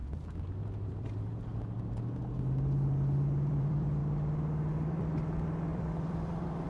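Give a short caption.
1993 Corvette's 350 LT1 V8 pulling away under acceleration.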